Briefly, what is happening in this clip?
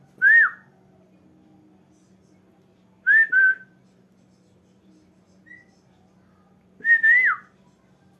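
A woman whistling with pursed lips.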